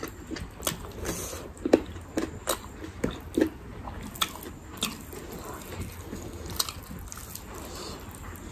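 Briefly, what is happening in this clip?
A person eating close to the microphone in a mukbang.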